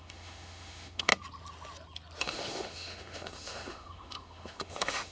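People eating: slurping glass noodles and chewing, with a few sharp clinks of metal spoons against plates, about half a second in and again near the end.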